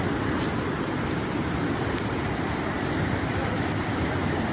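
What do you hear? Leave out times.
Loud, steady rush of a river in full flood, fast-moving floodwater churning past below the bridge.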